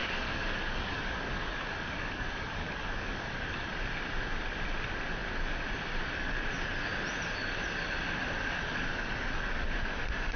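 Steady wind and tyre noise of a bicycle rolling along smooth asphalt, picked up by a GoPro on the rider, with a few sharp clicks near the end.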